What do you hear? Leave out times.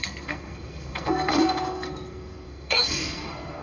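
Clicks and clinks of metal on metal from work on the locomotive's brake-shoe rigging, over a steady low hum.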